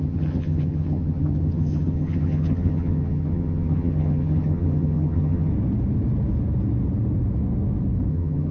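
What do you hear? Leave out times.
Boeing 787-9 cabin noise at a window seat during landing: a steady low rumble of engines and airflow.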